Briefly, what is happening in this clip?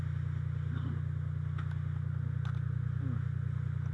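Fire engine's engine running with a steady low drone, unchanged throughout.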